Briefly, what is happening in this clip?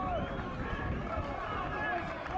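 Several voices shouting and calling over one another: players and spectators at a football match, heard through the pitchside microphone.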